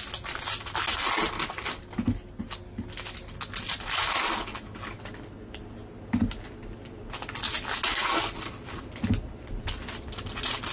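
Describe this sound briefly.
Shiny foil wrappers of Panini Certified football card packs being torn open and crinkled in the hands.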